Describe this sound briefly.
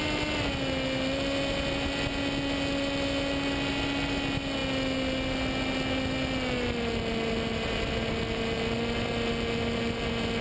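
Electric motor and propeller of a SkyWalker FPV model plane in flight: a steady whine under heavy wind rush on the onboard camera.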